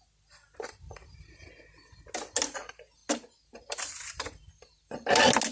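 Handling sounds of a plastic PET bottle being tied to a wooden stake with wire: scattered clicks and rustles, with a louder rustle of about half a second near the end.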